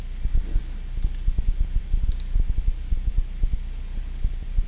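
Soft, irregular low knocks and clicks throughout, with two sharper clicks, one about a second in and another a second later.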